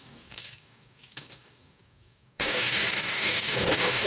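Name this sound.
water tap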